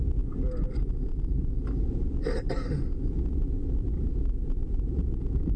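Steady low rumble of road and engine noise inside a car's cabin while it drives on a snow-covered road, with a brief sharp noise about two seconds in.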